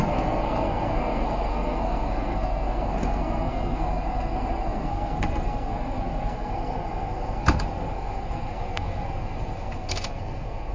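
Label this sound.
diesel locomotive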